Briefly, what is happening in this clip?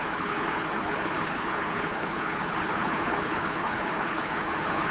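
Mitsubishi Fuso Rosa minibus running, its four-cylinder turbodiesel and road noise heard from inside the cabin.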